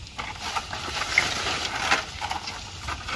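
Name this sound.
garden tool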